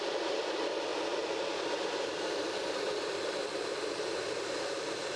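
Pedestal fan running with a steady, even whirring noise that does not change.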